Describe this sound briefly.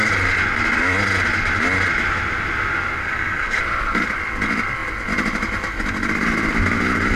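Yamaha YZ250 two-stroke dirt bike engine, heard on board while riding, revving up and easing off several times.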